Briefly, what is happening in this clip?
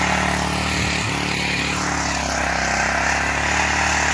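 Mitsubishi-engined walk-behind rotary tiller running steadily while it churns the garden soil.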